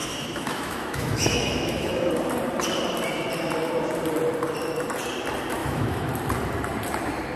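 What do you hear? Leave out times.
Table tennis rally: the plastic ball clicking off the bats and bouncing on the table, one bat a Stiga Cybershape Carbon with short-pimpled rubber. Each hit rings briefly.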